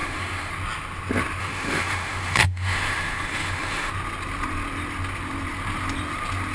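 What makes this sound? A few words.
dirt bike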